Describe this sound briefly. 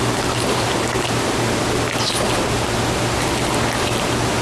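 French bulldog licking and smacking its lips to work cream cheese off its muzzle: a steady run of small wet clicks and smacks.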